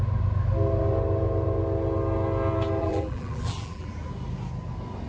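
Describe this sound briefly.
Freight locomotive air horn blowing a chord.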